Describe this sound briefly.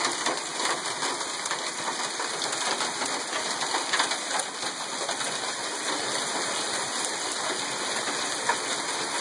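Heavy rain with small hail falling on parked cars and the ground: a dense, steady hiss full of fine ticking impacts.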